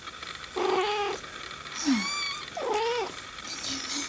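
Persian kitten mewing: three short high calls, the first about a second in and the other two close together in the second half.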